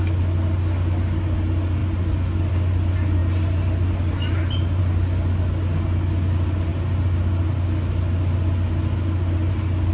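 Inside a Tri-Rail commuter train coach running at speed: a steady low hum and rumble from the moving train, unchanging throughout.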